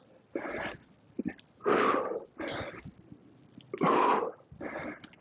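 A man breathing hard under exertion during dumbbell split squats: a loud, forceful exhale about every two seconds, each followed by a quieter inhale, in time with his squat reps.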